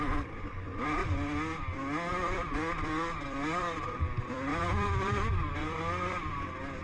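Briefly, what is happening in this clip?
Off-road dirt bike engine heard from an onboard camera, revving up and down continually as the rider works the throttle over rough ground and up a rocky hill climb.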